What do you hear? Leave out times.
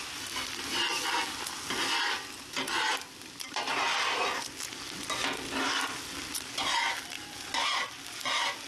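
Metal spatula scraping and chopping across a Blackstone steel griddle top in repeated, irregular strokes, scrambling eggs. Under it runs the steady sizzle of eggs and bacon frying.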